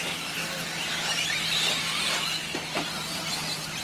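Several electric RC short-course trucks racing, their motors whining and rising and falling in pitch as they accelerate and brake around the track. There are a couple of sharp knocks about three seconds in, over a steady low hum.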